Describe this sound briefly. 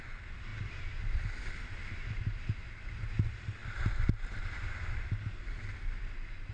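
Wind rumbling on a helmet-mounted action camera's microphone as the skier picks up speed downhill, with ski edges hissing and scraping on packed, groomed snow.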